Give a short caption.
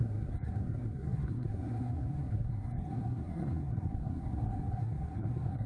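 Boeing 777-300ER's GE90-115B engines spooling up to takeoff thrust, heard from inside the cabin.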